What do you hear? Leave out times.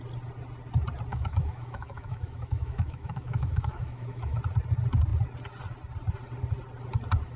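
Computer keyboard being typed on in short irregular runs of key clicks, over a steady low hum with a few low thumps.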